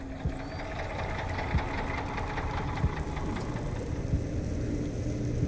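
Boat or ship engine heard underwater through a hydrophone: a steady low mechanical hum with a few held tones and a sharp knock about every second and a quarter.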